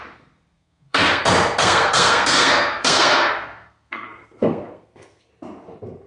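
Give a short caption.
Hand hammer driving small nails into laminate on a stair step.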